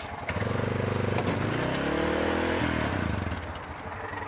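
ATV engine revving hard as the machine climbs the ramp and pitches over backward. The revs rise about half a second in, climb in pitch, then drop off near three seconds and die away, with a few sharp clicks early on.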